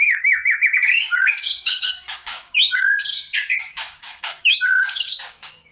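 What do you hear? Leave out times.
White-rumped shama (murai batu) singing loudly: a long, varied run of fast whistles, chatters and rattling notes in phrases broken by brief pauses, ending just before the close.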